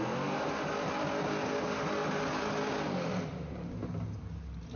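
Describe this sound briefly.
Fourth-generation Chevrolet Camaro accelerating hard.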